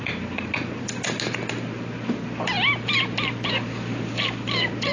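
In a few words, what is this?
puppy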